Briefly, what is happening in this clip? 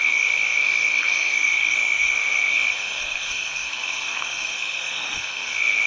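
Night insect chorus: several insects trilling steadily at different pitches.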